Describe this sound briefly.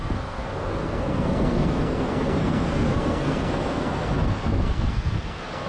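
Wind buffeting the microphone over the rush of open-sea swells against a moving cruise ship.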